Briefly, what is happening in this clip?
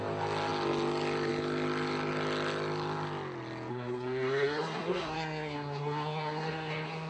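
Jet sprint boat engine running hard at high revs, over the hiss of its water spray.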